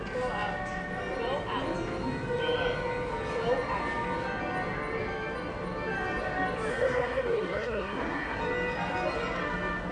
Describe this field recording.
Couple quarrel shout, in the MRT platform, Sony ECM-MS907, Sony Hi-MD MZ-RH1